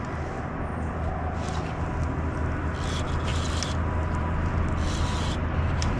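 Steady low hum with a few short hissing rasps about one and a half, two and a half to three and a half, and four and a half seconds in.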